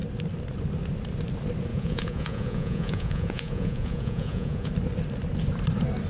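Wood fire burning: a low, steady flame rumble with scattered sharp crackles and pops from the burning logs, and two louder pops near the end.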